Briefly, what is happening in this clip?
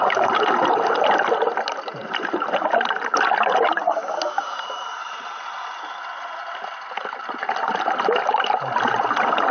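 Scuba diver's exhaled breaths bubbling out of the regulator underwater.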